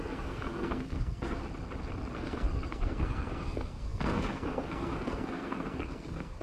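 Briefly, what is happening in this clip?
Mountain bike on Maxxis Minion tyres rolling fast down a dirt forest trail.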